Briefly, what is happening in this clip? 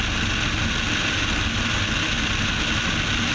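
Steady drone of a Cessna 172's piston engine and airflow in flight, heard inside the cockpit, unchanging throughout.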